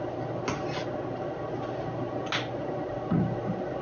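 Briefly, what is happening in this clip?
Hands handling an ultrasound machine and its probe: four sharp clicks spaced irregularly.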